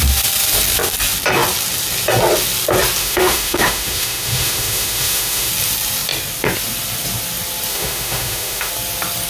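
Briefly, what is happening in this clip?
Diced onions frying gently in fat in a nonstick pan, a steady sizzle, with a wooden spatula knocking and scraping in the pan now and then.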